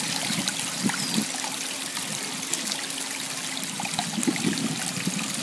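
Water trickling and splashing steadily down a small rock waterfall into a garden pond.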